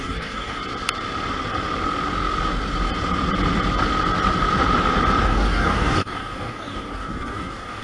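KTM RC 200 single-cylinder engine running under way with wind rush, getting louder as the bike speeds up and then dropping off sharply about five and a half seconds in. A short click about half a second in.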